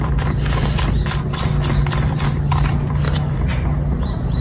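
Quick, irregular plastic clicks and taps, mostly in the first half, as a plastic 12 V accessory socket panel is handled and its wired sockets are pushed back into place.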